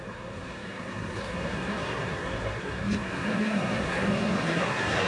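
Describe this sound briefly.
Steady low background hum.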